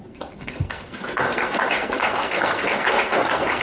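Audience applauding at the end of a poem: scattered claps about half a second in, swelling to full applause by about a second and a half.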